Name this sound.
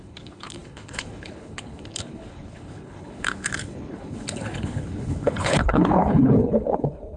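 water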